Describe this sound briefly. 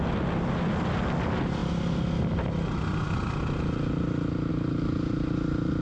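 Honda CRF450R's single-cylinder four-stroke engine running as the bike is ridden, its pitch rising and falling several times with throttle and gear changes.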